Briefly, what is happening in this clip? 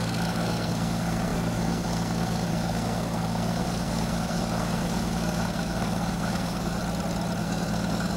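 Cessna 185 Skywagon floatplane's piston engine and propeller running steadily as it taxis on the water.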